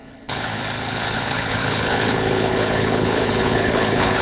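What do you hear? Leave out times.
Campsite generator engine running with a steady hum, while birds give short whistles that slide down in pitch.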